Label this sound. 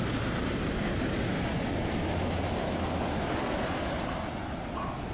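ocean waves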